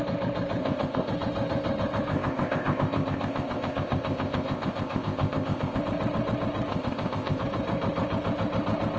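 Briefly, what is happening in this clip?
Engine of a motorized outrigger boat running steadily and loudly, a fast even beat that holds the same speed throughout.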